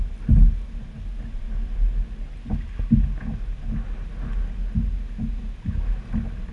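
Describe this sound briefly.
Water slapping against a kayak hull, heard as a steady low rumble with many irregular low thumps.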